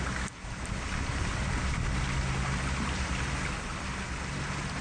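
Steady outdoor wind noise buffeting the camera microphone, a low rumble under a broad hiss, with a brief dropout about half a second in.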